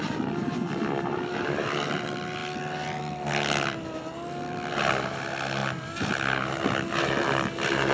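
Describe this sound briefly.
SAB Goblin 700 radio-controlled helicopter flying: a steady whine from its motor and spinning rotor, over a rushing blade sound.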